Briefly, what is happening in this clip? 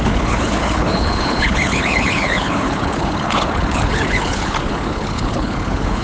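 Steady low rumble of an aluminium fishing boat on open water: wind and motor noise.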